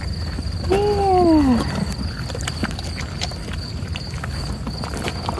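A horse chewing a treat: faint, irregular crunches and clicks, over a steady high-pitched insect trill.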